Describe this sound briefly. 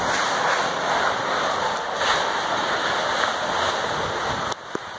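Steam and volcanic gas rushing out of cracks in the ground at a Kilauea eruptive fissure: a steady, loud hiss with irregular crackles through it.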